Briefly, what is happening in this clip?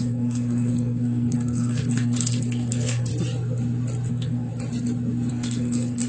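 Plastic chocolate wrapper crinkling and clicking as it is handled, with chewing of chocolate, over a steady low hum.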